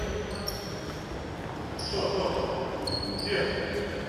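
A few short, high squeaks of basketball shoes on the gym floor, over the noise of a large, echoing sports hall with faint voices.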